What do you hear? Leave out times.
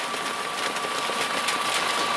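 Potato harvester running while it unloads potatoes into a crate: a steady machine drone with rapid small clatter and a steady high whine.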